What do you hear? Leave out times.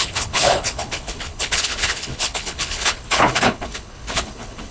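Short scratchy scraping strokes at irregular intervals, some sharp and loud: a black marking line being drawn along a ruler on a large ceramic wall tile to mark the cut-out around a window.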